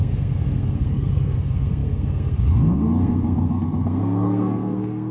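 Drag-race launch: engines rumble deeply at the starting line, then about two and a half seconds in an engine revs in a sharp rising sweep and keeps climbing as the vehicle pulls away down the strip. It fades near the end.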